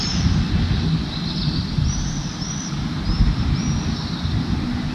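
Birds calling outdoors in short, high, arched notes, repeated several times, over a steady low rumble of wind noise.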